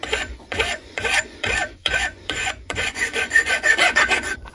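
Flat hand file rasping across the freshly cut end of a bicycle fork's steerer tube to deburr it: many short back-and-forth strokes, about three a second, running together into a steadier stretch in the second half.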